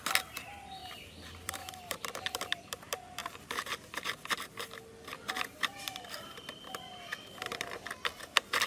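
Light clicks and taps of fingers handling small model parts of wooden craft sticks and plastic pipe, with a bird calling in the background in two runs of a short falling note repeated two or three times a second.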